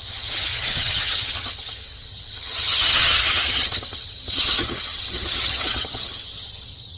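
Snake hissing: a series of long hisses that swell and fade, then cut off suddenly near the end.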